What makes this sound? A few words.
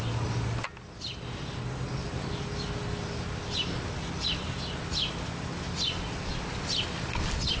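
bird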